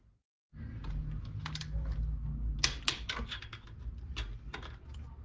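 Socket wrench clicking in irregular strokes as the throttle body's mounting bolts and nuts are run down and tightened.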